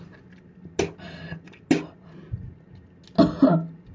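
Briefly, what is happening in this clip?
A boy coughing and gagging on a mouthful of intensely sour candy.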